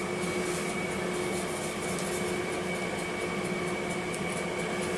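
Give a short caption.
Steady hum of a running room appliance, with a constant low tone and a thin, steady high whine over a faint hiss.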